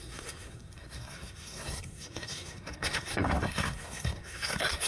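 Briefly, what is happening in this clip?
Paper pages of a hardback book being flipped and handled, rustling and rubbing.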